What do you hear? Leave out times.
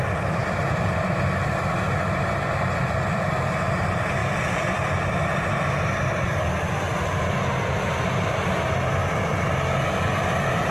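Dasmesh 912 combine harvester running steadily under load as it cuts and threshes paddy.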